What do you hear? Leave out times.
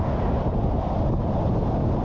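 Car driving along a road.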